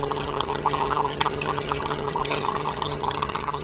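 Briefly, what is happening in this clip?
Single-serve coffee maker pouring a thin stream of coffee into a mug, with many small splashing ticks over a steady machine hum.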